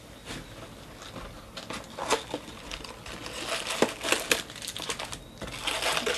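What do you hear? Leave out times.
Plastic wrapping and Bowman Draft jumbo card-pack wrappers crinkling and tearing as a box is unwrapped and packs are ripped open.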